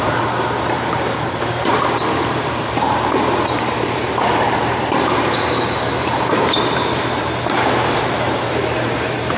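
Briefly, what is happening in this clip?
Tennis rally on a hard court.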